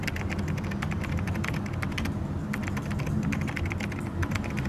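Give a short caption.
Fast typing on a MacBook laptop keyboard.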